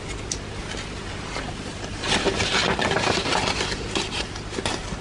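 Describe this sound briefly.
Paper rustling and crinkling as a dollar bill is slipped into a paper cash envelope, with a few light taps.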